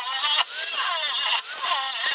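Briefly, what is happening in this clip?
Angle grinder with a thin cutting wheel cutting through sheet steel.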